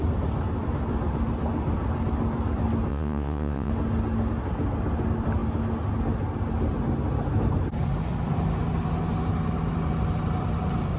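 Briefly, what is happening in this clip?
Road and engine noise inside a moving car's cabin: a steady low rumble with a constant drone.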